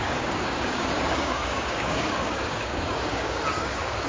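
Small waves washing up a sandy beach: a steady rush of surf.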